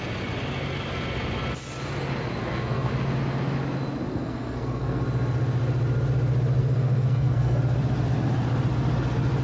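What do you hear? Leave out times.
Metra commuter train moving through the station: bi-level coaches rolling on the rails and the pushing diesel locomotive's engine running with a steady drone.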